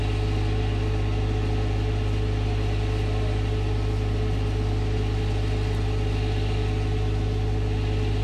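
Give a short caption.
Diesel engine idling steadily, an unchanging low drone.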